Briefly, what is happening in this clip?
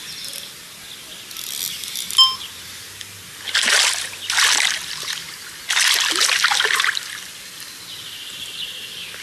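Water splashing and trickling in short, irregular bursts at a lake's edge, over a faint steady background.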